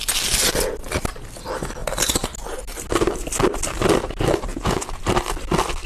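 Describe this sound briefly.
Ice bitten and chewed close to the microphone: a rapid run of crisp crunches and cracks.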